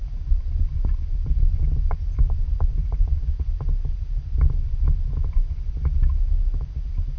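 Irregular crackling and rustling of dry cut grass and stalks, several small crackles a second, over a steady low rumble of wind or handling noise on the microphone.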